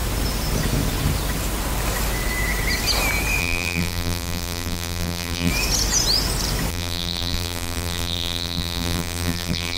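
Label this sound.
bird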